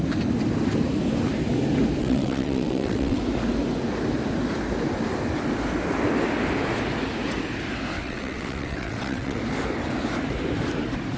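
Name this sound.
ocean surf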